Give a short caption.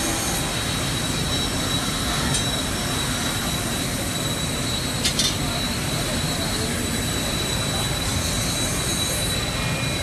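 Steady din of a busy exhibition hall full of running machinery, with a constant thin high whine and a few faint clicks.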